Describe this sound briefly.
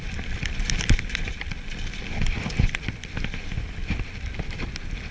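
Mountain bike riding fast down a rough, wet gravel trail, heard from a camera on the rider: a constant rush of tyre and wind noise broken by frequent knocks and rattles as the bike hits bumps, with a few heavier thumps.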